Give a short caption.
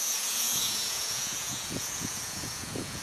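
Whine of a small toy quadcopter's motors and propellers as it flies fast in high rate, a steady high tone that wavers up and down in pitch.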